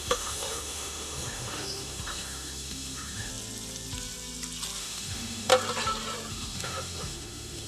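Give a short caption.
Boiled country chicken pieces sizzling and frying in oil and ground masala in an aluminium kadai as they are stirred, with a few sharp knocks.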